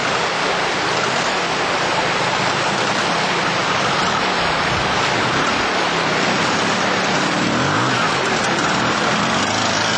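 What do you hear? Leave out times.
Trials motorcycle engines revving and blipping as the bikes climb over rocks.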